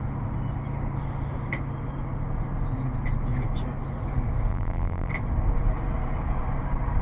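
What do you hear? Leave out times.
Wind buffeting the microphone as a steady low rumble.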